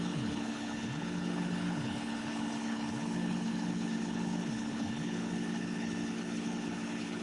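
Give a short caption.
Bosch Colt trim router running at a steady high speed as an OX CNC drives its 1/32-inch single-flute bit through foam board. Under the router's constant tone, the machine's stepper motors whine in short sweeps that rise and fall in pitch as the gantry speeds up, slows and changes direction.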